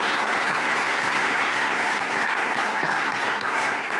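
Audience applauding: a dense patter of many hands clapping, thinning slightly near the end.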